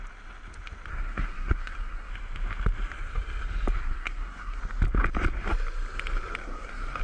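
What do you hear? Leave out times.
Skateboard wheels rolling fast over rough, cracked pavement: a steady rolling roar with many sharp clacks as the wheels strike cracks and bumps, over a low rumble.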